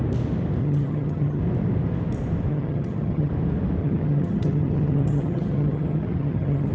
Tallinn Linnahall
melting snow, water dropping from ceiling at Linnahall, the more and more abandoned former town hall of Tallinn